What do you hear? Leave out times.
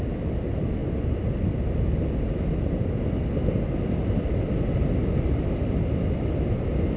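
Steady low rumbling wind noise on the microphone from the airflow past a paraglider pilot's harness in flight.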